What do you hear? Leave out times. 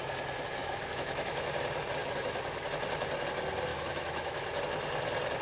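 Veritas Automatic 8014/3 sewing machine sewing a decorative stitch pattern.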